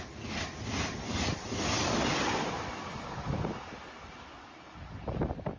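A high-speed TGV passing at speed close by, its wheelsets beating in a quick even rhythm for the first two seconds, then a loud rush of air that fades as the train goes by. Wind gusts buffet the microphone near the end.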